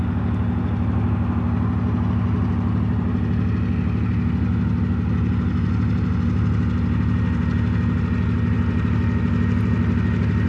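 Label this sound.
diesel locomotive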